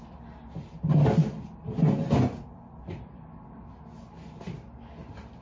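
Fridge door being handled: three loud thuds and knocks between about a half and two seconds in, with a few faint clicks after.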